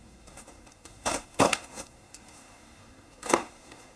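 Scissors cutting through the packing tape on a cardboard box: a cluster of short, sharp snips and tape crackles about one and a half seconds in, and one more about a second before the end.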